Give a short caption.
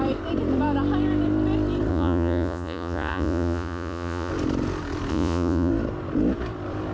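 Beta Xtrainer 300 two-stroke enduro dirt bike engine heard close up from on board while riding, its revs rising and falling continuously as the rider works the throttle.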